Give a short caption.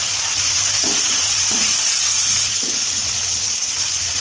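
Chopped tomato, shallots and green chillies sizzling in hot oil in a non-stick kadai as they are sautéed, with a steady hiss and a few soft scrapes of a wooden spatula stirring through them.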